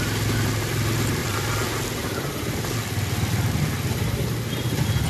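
Motorcycle engine running steadily under way, mixed with steady wind rush on a phone microphone mounted on the rider's helmet.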